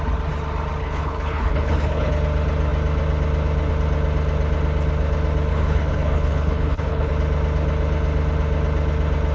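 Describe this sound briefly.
Massey Ferguson 1835 tractor's diesel engine running steadily, heard from inside the cab, working to pull field fencing tight. Its note changes a few times as the load shifts.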